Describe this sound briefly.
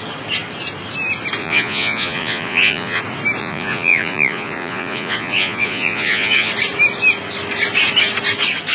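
Weaver birds chattering.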